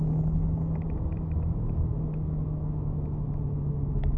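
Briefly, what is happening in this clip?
Renault Sport Clio 182's 2.0-litre four-cylinder engine heard from inside the cabin while being driven hard on track.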